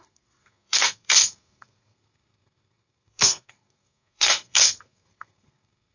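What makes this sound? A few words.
airsoft rifle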